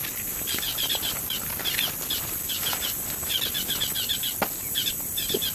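Woodland wildlife ambience: quick high chirps in short repeated runs over a steady high insect hum, with one light knock about two-thirds of the way through.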